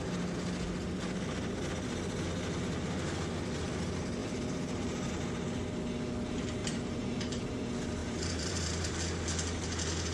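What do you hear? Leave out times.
Craftsman Professional wood lathe running, with a turning gouge cutting a long walnut handle blank as it spins: a steady motor hum under the scraping of the tool on the wood.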